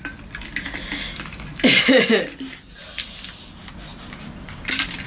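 A short, loud vocal sound about one and a half seconds in, then quieter sounds of a person drinking water from a plastic shaker bottle.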